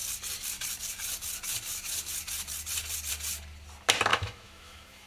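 Small brush scrubbing crusty residue off the solder joints of a circuit board, fast even strokes about five or six a second, stopping a little before four seconds in. A short, loud whoosh follows about half a second later.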